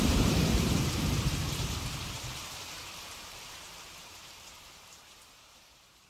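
The hissing, rushing tail of a boom at the close of a remixed track, fading evenly away to silence about six seconds in.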